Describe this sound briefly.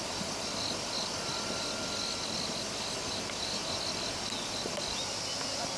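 Insects chirping faintly in a steady pulsing rhythm, with a few faint falling whistles and occasional sharp clicks.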